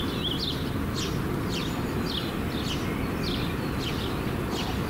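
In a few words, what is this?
birds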